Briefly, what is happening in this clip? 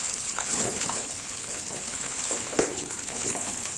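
Steel spoon stirring and scraping steamed vermicelli through a hot stainless steel kadai over a steady frying sizzle, with scattered small clicks of spoon against pan.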